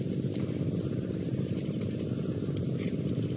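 Steady low outdoor rumble with a few faint, scattered light clicks and taps from handling a small fish on a split-bamboo skewer and setting it down on banana leaves.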